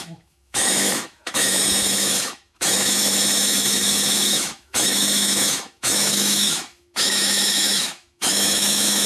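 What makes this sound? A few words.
blender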